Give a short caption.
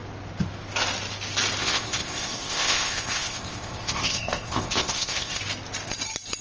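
Kitchen handling around a stainless steel mixing bowl.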